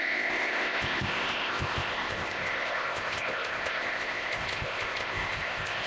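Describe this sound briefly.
Model trains running on a model railway layout: a steady rattle of wheels on track with a faint motor whine.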